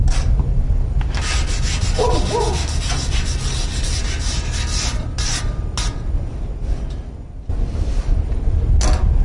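Paper towel rustling and rubbing. A dense run of quick rubbing strokes comes about one and a half to four and a half seconds in, with a few sharp clicks, over a low steady rumble.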